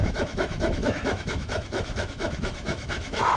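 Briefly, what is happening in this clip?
Hand saw cutting through a wooden board in fast, steady back-and-forth strokes.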